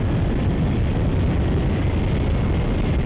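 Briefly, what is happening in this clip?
The 70mm SAPAC MB-1 electric ducted fan of an RC jet in flight, heard from an onboard camera: a loud, steady rush of fan and airflow with wind on the microphone.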